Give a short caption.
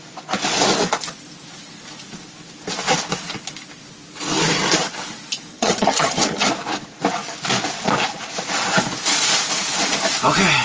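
Cardboard shipping box being handled and opened, with rustling, knocks and tearing of packing, and bubble wrap inside.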